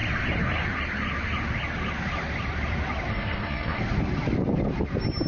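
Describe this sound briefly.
Continuous low rumbling roar from a large explosion and its burning fireball, just after the blast.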